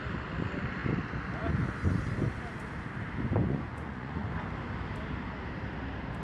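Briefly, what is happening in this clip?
Steady outdoor city ambience: road traffic and wind on the phone microphone, with indistinct voices close by.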